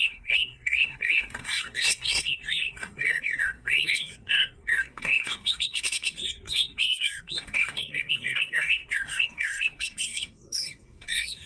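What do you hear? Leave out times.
Green leafbirds (cucak ijo) singing a fast, continuous stream of chirps and warbled whistles.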